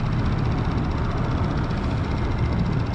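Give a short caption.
Barnacles being scraped and knocked off a concrete bridge pylon.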